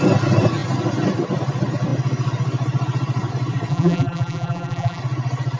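Motorcycle engine running steadily as the bike is ridden at low speed: a low drone with a rapid, even pulse. It cuts in abruptly just after the start.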